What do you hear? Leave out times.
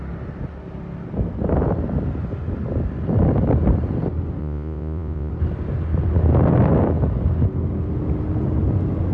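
TVS Jupiter scooter's single-cylinder engine accelerating, its note climbing slowly as the scooter picks up speed.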